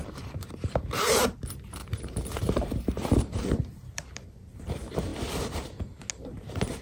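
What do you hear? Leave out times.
Close-up packing sounds: socks and fabric rustling as they are stuffed into zippered packing pouches, a zipper being pulled, and small taps and knocks as things are handled and set down.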